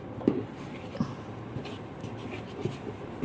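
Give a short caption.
Soft knocks and rubbing from an upturned plastic bowl being handled on a carpet: about five light taps.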